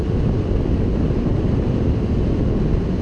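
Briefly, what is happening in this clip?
Sport motorcycle engine at a steady high cruising speed under heavy wind rush on the microphone.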